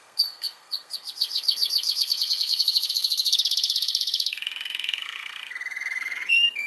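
A canary singing. A few separate chirps give way to a long, fast run of repeated notes that quickens, followed by shorter trills at other pitches.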